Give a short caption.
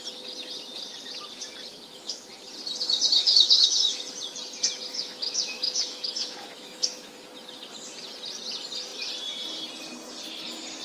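Many small birds chirping and twittering continuously.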